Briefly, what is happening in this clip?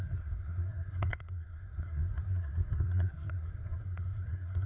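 Cockpit noise of an Airbus A330-200 rolling slowly along the runway: a steady low rumble with a faint steady hum, and now and then a light click or knock.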